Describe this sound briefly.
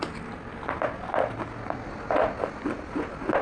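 Close-miked crunching as hard, brittle pieces of a gullak are bitten and chewed.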